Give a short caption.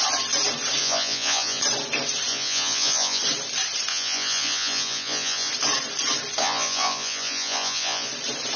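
Sliced onion and garlic sizzling in oil in a wok, with a metal spatula scraping and knocking against the pan as they are stirred.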